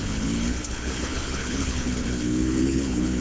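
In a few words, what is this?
motorcycle engine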